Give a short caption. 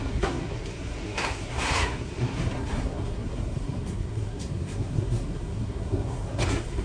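ET2M electric multiple unit running, heard from inside the car.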